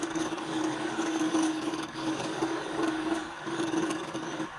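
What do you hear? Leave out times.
Wood lathe spinning a wooden tool handle while a hand-held turning chisel cuts into it: a steady hum with a loud hiss of shavings coming off.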